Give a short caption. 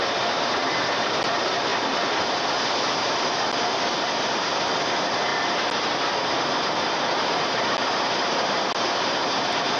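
Steady, loud din of shovel-factory machinery on the shop floor: a constant, even roar with no separate strikes or rhythm standing out.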